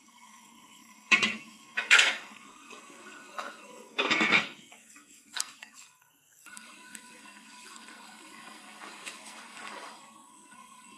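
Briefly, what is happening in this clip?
Wooden spatula scraping and knocking against a granite-coated frying pan while cabbage, carrots and chicken are stir-fried over a steady frying hiss.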